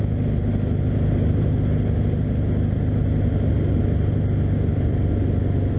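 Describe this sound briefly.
Skyranger Classic microlight's engine and propeller droning steadily in flight, heard from inside the cockpit.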